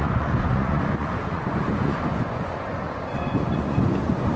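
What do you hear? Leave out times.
Convoy of lorries driving past below with steady engine and tyre noise.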